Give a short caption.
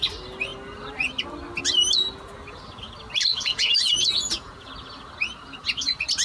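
European goldfinches chirping.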